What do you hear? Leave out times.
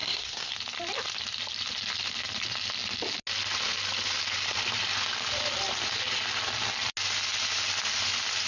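Cauliflower and carrot pieces sizzling in hot oil in a frying pan and being stirred with a spatula.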